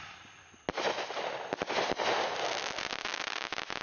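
Consumer aerial firework shell bursting with a sharp bang about a second in, followed by a couple of seconds of dense, rapid crackling from its crackling stars.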